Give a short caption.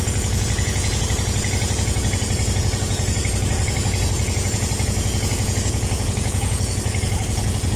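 A small engine running steadily at one even speed, a low hum with a fast, regular pulse.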